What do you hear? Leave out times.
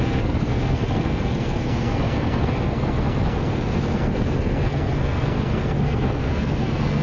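Snowmobile engine running low.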